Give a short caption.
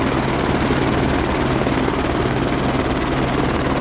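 Airbus AS350 Écureuil turbine helicopter running on the ground with its rotor turning: a steady, loud rush of rotor and engine noise with a thin high turbine whine and a low hum.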